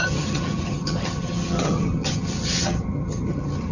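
A glass mixing bowl rings briefly after a spoon knocks it, the ring dying away within the first moment. Then a steady low hum with a few faint knocks.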